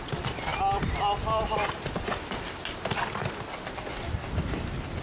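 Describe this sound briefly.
Hoofbeats of a horse cantering on the sand footing of a show-jumping arena, over a low rumble, with voices faintly in the background.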